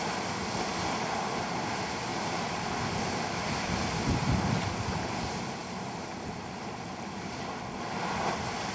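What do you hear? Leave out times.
Great Fountain Geyser erupting.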